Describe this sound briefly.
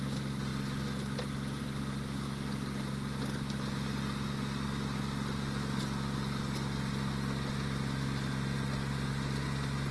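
Kubota BX2360 compact tractor's three-cylinder diesel running at a steady working speed while it mows tall grass with its mid-mount mower, growing gradually louder as it approaches.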